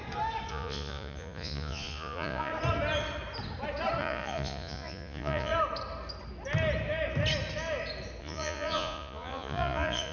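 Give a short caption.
Basketball being dribbled on a hardwood gym floor: repeated low thumps in a large gym, under a steady run of indistinct voices from players and spectators.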